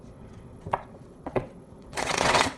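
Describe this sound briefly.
Tarot cards being handled and shuffled: a few sharp taps and flicks of card on card.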